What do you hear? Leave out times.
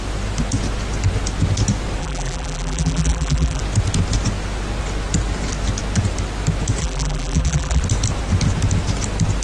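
Computer keyboard being typed on: faint, irregular keystroke clicks with short pauses, as a sentence is typed out.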